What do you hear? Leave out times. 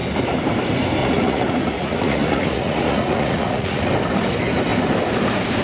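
Intermodal freight wagons rolling past close by: a loud, steady rumble and clatter of steel wheels on the rails, with a few faint high wheel squeals.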